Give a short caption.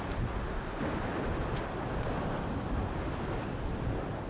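Sea surf washing against a concrete sea wall, with wind buffeting the microphone. A few faint small clicks sound over it.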